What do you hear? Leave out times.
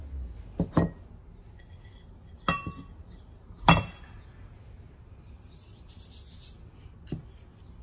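Unglazed terra cotta pot and saucer knocking and clinking as they are lifted apart and set down on newspaper: a handful of separate knocks.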